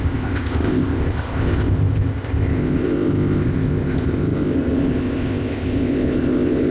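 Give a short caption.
Zongshen RX3 250 cc single-cylinder motorcycle engine running under way on a dirt mountain track, its note rising and falling as the throttle is worked.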